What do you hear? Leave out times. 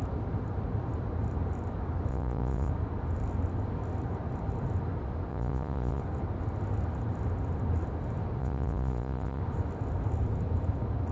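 Steady low rumble of a car driving along a town road, tyre and engine noise heard from inside the cabin.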